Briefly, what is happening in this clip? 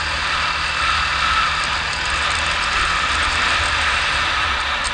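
Yamaha 600 cc motorcycle engine running as the bike rides along a gravel track.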